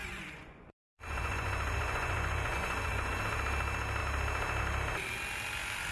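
Bosch GBH 2-18 RE rotary hammer drilling 8 mm holes into a masonry wall: a steady motor whine over a fast hammering rattle. It breaks off briefly about a second in, then runs again and winds down near the end.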